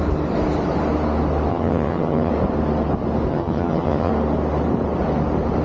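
Trane 25-ton rooftop package unit running close up: the condenser fans blow a steady rush of air over a low, steady hum from the unit's compressors.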